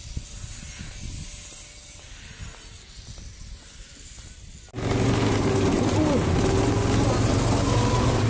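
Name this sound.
go-kart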